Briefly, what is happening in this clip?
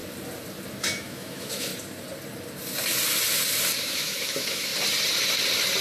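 Green vegetables going into hot oil in a wok.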